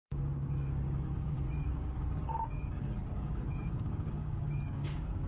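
Diesel engine of a 2010 Pierce Arrow XT fire engine running, heard from inside the cab, cutting in just after the start. A short high beep repeats about once a second, and a brief hiss of air comes about five seconds in.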